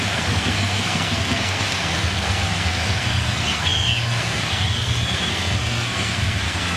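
Football stadium crowd noise, a steady wash from the stands, with a few short whistles that bend up and down in pitch about three and a half to five and a half seconds in.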